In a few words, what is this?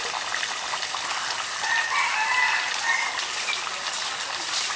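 rooster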